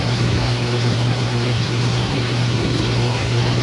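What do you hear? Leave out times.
Steady rushing noise with a constant low hum from a saltwater aquarium system: water circulating through the tank's plumbing, driven by a running pump.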